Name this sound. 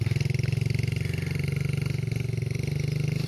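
engine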